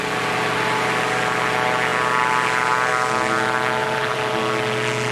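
Powered parachute's engine and caged propeller running with a steady drone. It builds slightly in the first second, then holds at a constant pitch.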